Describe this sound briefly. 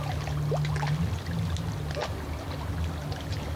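Barn swallows calling with scattered short chirps and twitters over a low background of river water and a distant motor hum.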